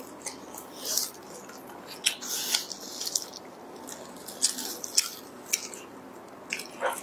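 Close-miked eating sounds: plastic-gloved hands tearing braised pork, then biting into it and chewing, heard as an uneven run of sharp clicks and short wet smacks.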